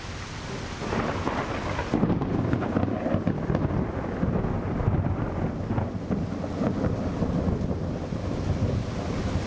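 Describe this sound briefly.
Thunderstorm: heavy rain pouring down.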